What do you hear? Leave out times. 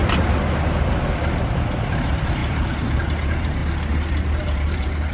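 Class 47 diesel-electric locomotive with its Sulzer twelve-cylinder engine running as it pulls away with a train.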